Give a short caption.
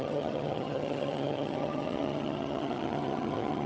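A Madrid Metro train pulls out of the station.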